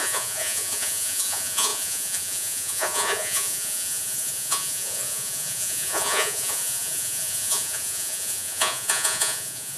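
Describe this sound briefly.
Chopped onions sizzling as they fry in oil in a pan.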